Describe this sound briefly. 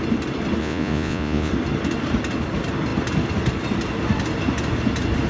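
Passenger train running along the track, heard from inside the moving carriage.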